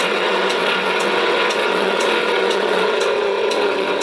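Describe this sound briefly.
Two DUCATI SW7000 swing-gate actuators running as a steady electric motor whine while their screw rods extend.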